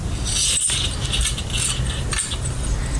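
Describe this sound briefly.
Light metallic clinking and jingling from handling a coil spring and throttle cable against a bicycle's two-stroke engine kit, in short scattered bursts, over a steady low background hum.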